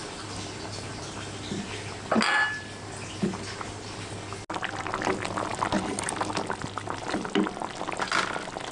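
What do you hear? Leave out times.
Squid, tofu and potato gulai in coconut milk simmering in a wok, with small scattered bubbling pops over a steady low hum.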